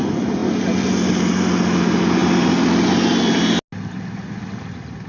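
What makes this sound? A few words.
ATV engine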